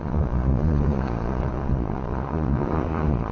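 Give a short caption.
Wind buffeting the microphone of a bicycle-mounted action camera while riding along a road, an uneven low rumble.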